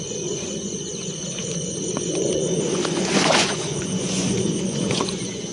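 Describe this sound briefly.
Outdoor chorus of insects trilling on steady high pitches, with frogs giving short calls now and then.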